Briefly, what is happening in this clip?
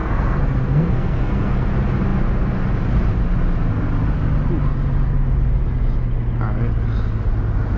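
Nissan 350Z's V6 engine heard from inside the cabin while driving, with road and tyre noise.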